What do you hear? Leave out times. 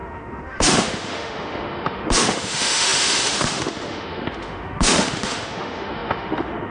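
Aerial fireworks display.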